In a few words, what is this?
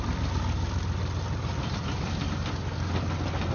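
diesel locomotive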